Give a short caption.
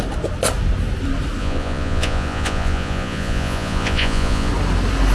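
Road traffic going by.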